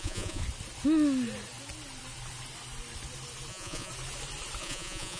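A person's voice: one short falling hum about a second in, over a steady faint hiss and low hum.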